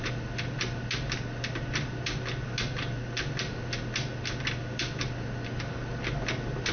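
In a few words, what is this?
computer keyboard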